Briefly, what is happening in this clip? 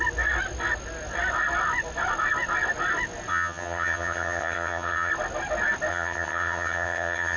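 Snow geese calling: a dense chorus of many overlapping calls that goes on without a break.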